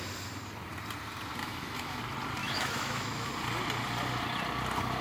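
An unseen motor drones steadily at a low pitch, growing slightly louder toward the end, over light splashing of hands groping in shallow muddy water.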